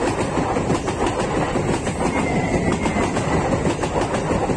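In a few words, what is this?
train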